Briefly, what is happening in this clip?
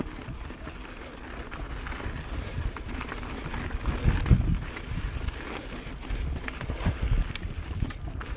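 Pivot Firebird full-suspension mountain bike descending rocky singletrack: tyres rolling and rattling over dirt and rock, the bike clattering, and wind on the microphone in gusts.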